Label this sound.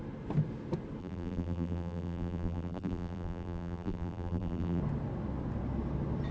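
car engine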